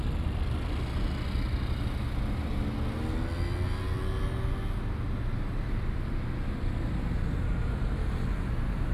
Zhonghua Rd., Taitung - Intersection
Traffic Sound, Binaural recordings, Zoom H4n+ Soundman OKM II